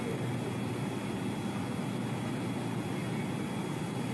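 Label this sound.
rumble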